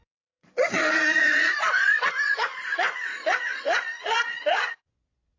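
A loud, shrill cackling laugh: a run of about nine 'ha' bursts, each rising and falling in pitch. It starts about a second in and breaks off sharply near the end.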